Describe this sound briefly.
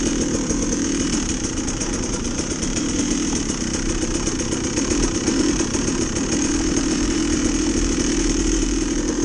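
Dirt bike engine heard from on board the bike, running steadily at trail speed with small throttle changes.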